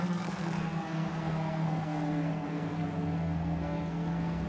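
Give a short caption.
BMW race car's engine running steadily at low revs as the car pulls into its pit box and stops.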